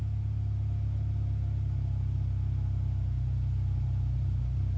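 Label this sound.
car engine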